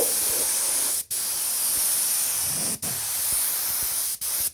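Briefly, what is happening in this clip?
Compressed-air gravity-feed paint spray gun spraying.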